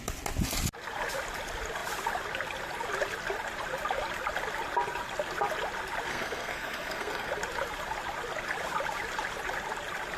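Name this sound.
stream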